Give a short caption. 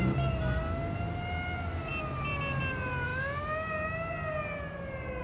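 Road traffic noise with two long, steady horn blasts.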